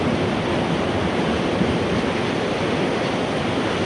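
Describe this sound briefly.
Water rushing and churning steadily through a road culvert pipe, heard from inside the pipe, as beaver-dam sticks are pulled from the blockage and the flooded pond drains through.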